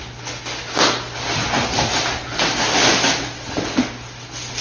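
Crumpled newspaper packing crinkling and rustling as it is pulled off a rifle, with a single sharp knock about half a second in.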